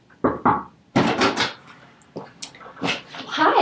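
Brief, indistinct speech and a few short knocks or shuffles from people moving about a small room. A voice starts speaking clearly near the end.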